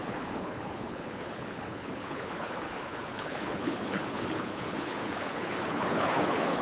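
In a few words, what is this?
ocean waves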